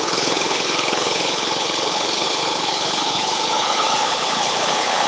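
A small engine running steadily, its low, rapid pulsing even throughout.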